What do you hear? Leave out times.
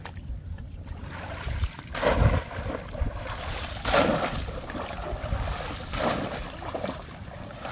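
Shallow pond water splashing and sloshing as a woven bamboo polo fish trap is lifted and plunged, with water pouring out of it, and hands groping through the water.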